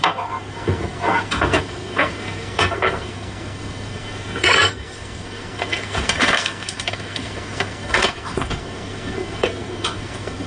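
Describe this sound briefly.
Scattered clinks, knocks and clatter of kitchen dishes and utensils on a counter, at irregular intervals, over a faint steady low hum.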